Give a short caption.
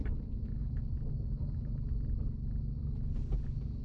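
Mercedes-Benz Actros truck engine running steadily, heard from inside the cab as the truck rolls over a rough quarry track, with a few sharp knocks and rattles from the cab over the bumps.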